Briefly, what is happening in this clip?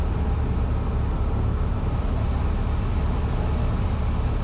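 Cessna 152's four-cylinder Lycoming engine and propeller droning steadily, mixed with rushing wind noise, on final approach to landing.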